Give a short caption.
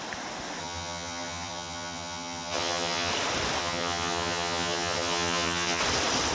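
Surf breaking on a beach.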